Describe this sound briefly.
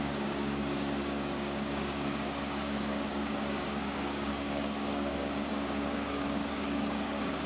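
RNZAF AgustaWestland A109 helicopter running steadily on the ground before takeoff: its twin turbines and rotor make a constant whine with a hum, unchanging throughout.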